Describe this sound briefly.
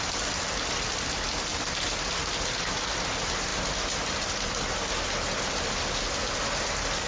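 Heavy rain falling steadily: a dense, even hiss of drops with fine patter, unchanging throughout.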